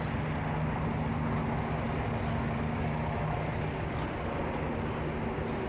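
Steady city street traffic noise with a constant low hum, as from idling or passing vehicles.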